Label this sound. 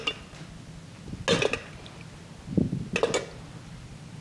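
dishware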